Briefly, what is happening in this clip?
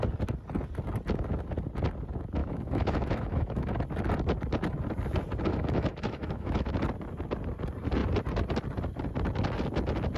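Wind buffeting the microphone of a camera riding on a moving vehicle, a loud, steady rush over the low rumble of the vehicle on the road.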